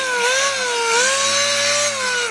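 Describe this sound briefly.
Pneumatic random orbital sander spinning up and running with a steady whine as it sands the bare metal seat pan.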